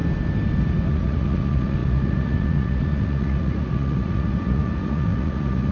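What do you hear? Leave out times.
Steady cabin noise inside an Airbus A380 descending on approach: a low rumble of the engines and airflow, with two steady high whining tones from the engines.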